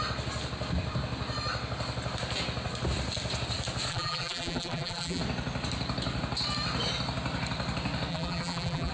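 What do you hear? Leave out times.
A small engine running steadily with a fast, even pulsing beat.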